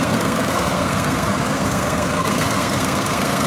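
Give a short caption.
A steady motor-like hum.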